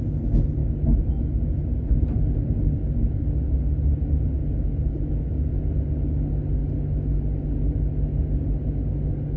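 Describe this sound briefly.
Tram running on its rails, heard from the driver's cab: a steady low rumble with a constant hum and a few sharp clicks.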